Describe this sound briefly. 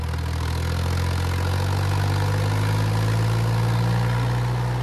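Massey Ferguson 3060 tractor's diesel engine running steadily.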